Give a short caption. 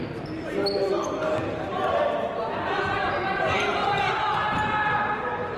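Futsal ball being kicked and bouncing on a wooden sports-hall floor amid players' shouts and calls, echoing in the large hall.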